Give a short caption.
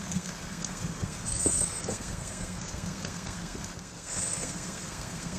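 Bicycle riding noise: wind rumbling on the bike-mounted microphone and tyres rolling on a concrete path. A high-pitched squeal comes in short bits.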